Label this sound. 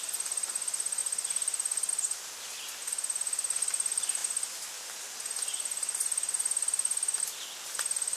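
insect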